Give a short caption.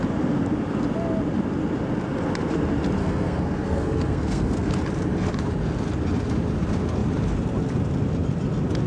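Cabin noise of an Airbus A321 on landing: the steady rumble of its jet engines and rushing air.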